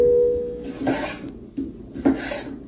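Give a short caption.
Chef's knife slicing small sweet peppers on a bamboo cutting board: about a dozen separate cuts at an uneven pace, each ending in a tap of the blade on the wood.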